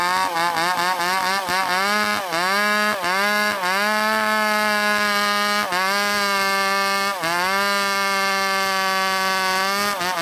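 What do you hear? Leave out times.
Two-stroke chainsaw ripping a log lengthwise into boards.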